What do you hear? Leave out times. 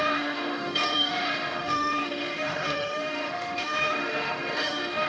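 Full festive peal of the Amalfi Cathedral bell tower: several church bells ringing together, their tones overlapping into a continuous ringing.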